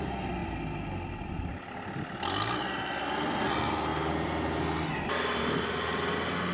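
Kubota M6040SU tractor's four-cylinder diesel engine working hard under load, revving up about two seconds in, while its spinning rear tyres churn and splash through flooded paddy mud.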